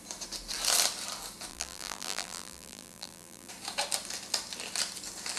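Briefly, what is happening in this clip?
Small knife cutting around the core of a raw green cabbage: irregular crisp crunching and snapping of the core and leaves.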